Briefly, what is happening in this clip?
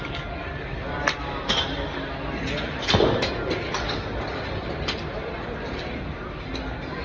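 Golf club striking balls off a driving-range mat: several sharp cracks.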